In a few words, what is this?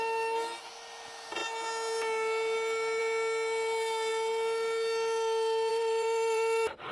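router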